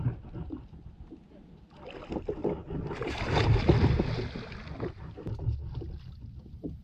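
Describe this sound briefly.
Water splashing and sloshing around a kayak, with bumps and knocks, as a big alligator gar is fought and landed.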